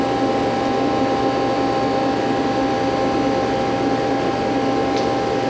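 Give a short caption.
Hardinge Conquest T-42 CNC lathe running with a steady machine hum that carries several steady tones, while its main spindle is put through C-axis indexing.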